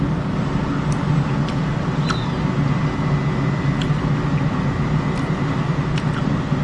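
A steady low hum with a faint thin whine above it and a few faint clicks.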